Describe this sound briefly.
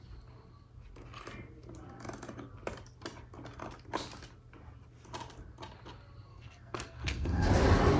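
Scattered clicks, taps and rustles of someone rummaging through and handling objects.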